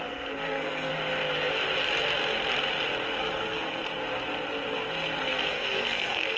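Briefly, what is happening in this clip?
Pack of 1964 NASCAR stock cars' V8 engines at racing speed, a dense drone of many engines at slightly different pitches, heard from an old vinyl record.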